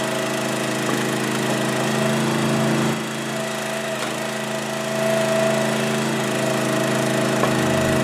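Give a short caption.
Huskee 22-ton log splitter's gasoline engine running steadily while the splitter works through logs, with occasional faint cracks of wood. The engine is running fine and does not bog down on the big logs.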